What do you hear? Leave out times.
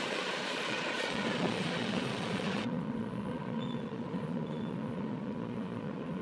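Freight train cars rolling past close by, steel wheels clacking over the rail joints in a steady run.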